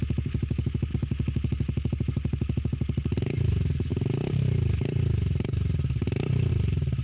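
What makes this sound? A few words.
motorcycle exhaust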